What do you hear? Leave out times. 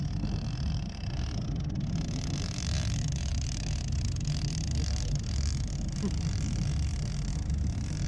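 Motorboat engine running at a steady low rumble, with a hiss of wind and water over it.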